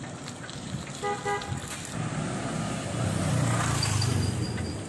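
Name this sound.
motorbike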